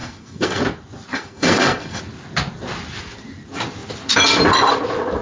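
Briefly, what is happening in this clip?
Rummaging through craft supplies while looking for a paper trimmer: a few separate knocks and clatters.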